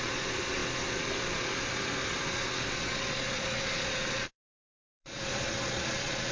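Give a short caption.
Bee vacuum running steadily, sucking honey bees off a board through its corrugated hose.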